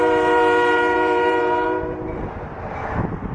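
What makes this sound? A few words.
train horn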